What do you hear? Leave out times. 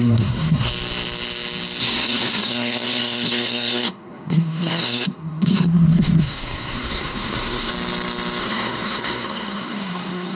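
A 12,000-volt electric arc buzzing as it jumps from the electrode tips onto a battery, a harsh, steady buzz with a mains-hum pitch.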